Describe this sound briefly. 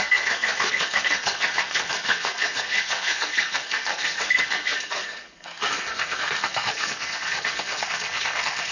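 Ice cubes rattling hard in a metal cocktail shaker being shaken rapidly to mix and chill a cocktail. The rattle is fast and even.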